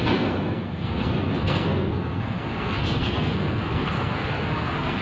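Coach bus diesel engine running as the bus drives slowly up a steel ferry loading ramp, a steady low rumble mixed with tyre and ramp noise, with a few faint knocks from the ramp plates.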